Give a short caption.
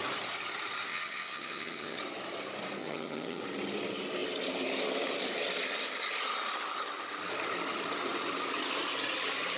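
Thomas & Friends motorized Kenji toy bullet train running along plastic track, its small battery-powered motor whirring steadily.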